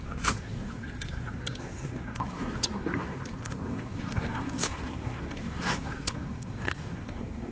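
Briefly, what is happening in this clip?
Cooked crab shells cracked and picked apart by hand, with chewing.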